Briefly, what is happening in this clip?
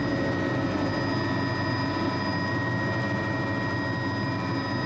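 Bell 206 JetRanger turbine helicopter in flight, a steady drone of rotor and engine with a constant high turbine whine.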